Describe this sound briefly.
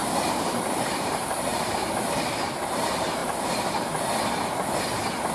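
Class 390 Pendolino electric train passing through at speed.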